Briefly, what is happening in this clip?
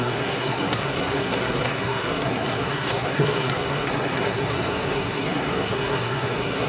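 Spaghetti in cream sauce being stirred and lifted with metal tongs in a skillet, with soft wet squelching and a few light clicks of the tongs against the pan, over a steady hum.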